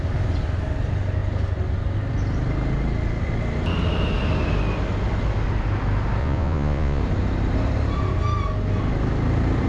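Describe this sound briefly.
Motorcycle engine running steadily under way, with a continuous rumble of road and wind noise.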